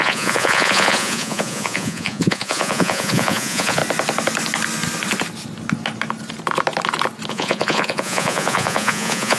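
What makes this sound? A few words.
cement tamping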